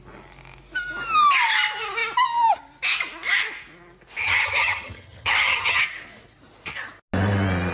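A chihuahua in an angry fit: a couple of whining cries falling in pitch about a second in, then a string of sharp, snappy barks and growls.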